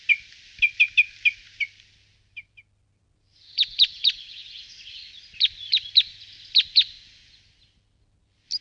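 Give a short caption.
Songbirds singing.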